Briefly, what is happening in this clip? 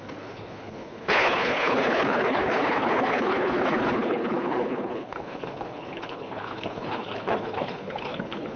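Thunderstorm.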